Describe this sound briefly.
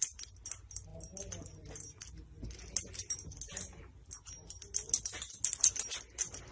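Soft rustling of a fleece blanket and many small scattered clicks as a puppy noses and tugs it, with faint dog sounds.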